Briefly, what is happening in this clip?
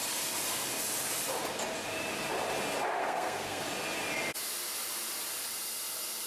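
Automatic bar-handling machine (tube unloader) running: a loud, steady hiss that cuts off and comes back abruptly several times, with a few sharp clicks and knocks.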